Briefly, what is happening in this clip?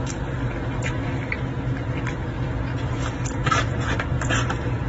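A man chewing a mouthful of chili cheese fries, with a few short clicks from a plastic fork against the paper tray, over a steady low hum inside a car.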